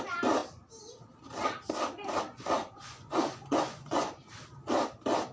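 Coconut meat being grated by hand: a dry rasping scrape with each stroke, the strokes coming in uneven runs of about two to three a second.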